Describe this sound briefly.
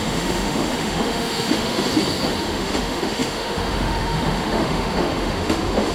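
A pair of Class 159 diesel multiple units moving slowly through the platform, with a steady running rumble and hum.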